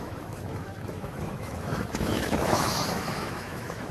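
Outdoor ice-rink ambience: a steady noisy rush with wind on the microphone and the scraping of skates on ice, swelling louder about two seconds in and easing off near the end.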